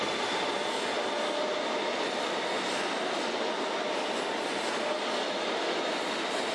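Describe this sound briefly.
R160B subway train with Siemens SITRAC propulsion pulling out of the station, its motors making a whine that rises in pitch as it accelerates, over loud wheel and rail noise.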